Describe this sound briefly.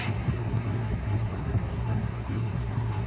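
Homemade magnet-motor machine running, driven by a small 12 V DC electric motor: its motor and spinning flywheels and crank linkage give a steady low mechanical hum.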